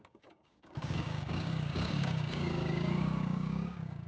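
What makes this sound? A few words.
motorcycle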